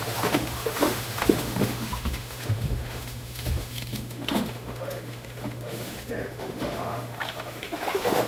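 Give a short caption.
Floodwater sloshing and trickling as someone wades across a flooded shop floor, with indistinct voices and a steady low hum underneath.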